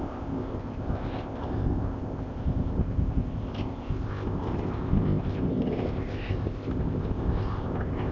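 Strong wind buffeting the microphone over choppy sea, with waves slapping against a kayak and splashes of water every second or two as the paddle strokes and chop hit the hull.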